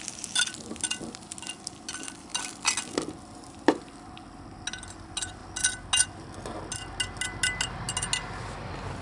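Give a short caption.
Food sizzling in a pan while a utensil stirs it, knocking and scraping against the pan in repeated sharp clicks.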